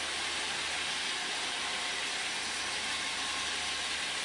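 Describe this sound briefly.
Homemade band sawmill running steadily as its blade cuts lengthwise through a teak log, the continuous whine and hiss of the blade in the wood over a low machine hum.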